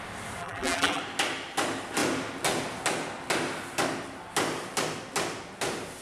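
Mallet striking a bamboo crossbar where it joins an upright post of a bamboo bar frame: a steady run of sharp knocks, about two to three a second, starting about half a second in.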